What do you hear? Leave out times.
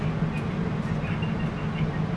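A steady low mechanical hum, like a motor or engine running without change.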